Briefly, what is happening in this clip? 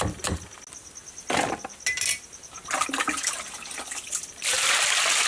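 Knife chopping fresh bamboo shoot on a wooden cutting board: sharp knocks.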